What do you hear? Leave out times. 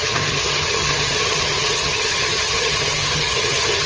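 Steady, even sizzling hiss of potatoes frying in oil in a covered kadhai on a low flame.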